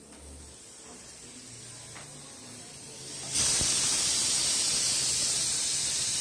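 Pressure cooker venting steam: a loud, steady hiss that starts suddenly about three and a half seconds in, after a few faint knocks.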